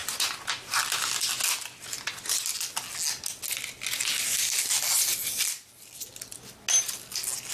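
Quick snips and crinkles of thin plastic as a 3.5-inch floppy disk is cut and broken apart with scissors and by hand. They go on fast and close together, stop briefly near the end, then one sharp click is followed by a few scattered crackles.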